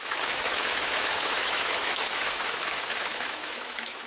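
Steady rain, an even hiss with fine crackle, easing off slightly toward the end.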